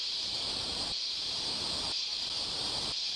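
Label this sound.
bird flock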